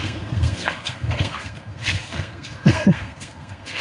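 Soft footsteps and shuffling on a sandy gravel paddock surface, with one brief sharp sound sliding down in pitch about three seconds in.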